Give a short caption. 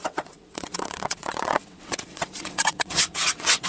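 Chef's knife chopping garlic and ginger finely on a plastic chopping board.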